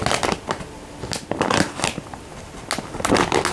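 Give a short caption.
Crinkly plastic biscuit packet being crumpled and handled, a dense, continuous run of crackling rustles.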